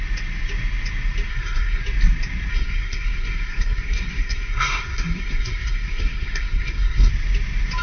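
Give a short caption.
Steady rumble and hiss from a burning van and idling traffic.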